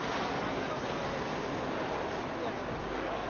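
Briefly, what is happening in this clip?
Busy city street ambience: many people talking at once, with traffic running underneath, steady throughout.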